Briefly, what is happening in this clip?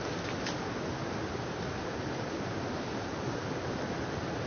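Steady rush of a river or stream, with a dozen or so sharp snaps scattered through as dry twigs and branches are broken off by hand.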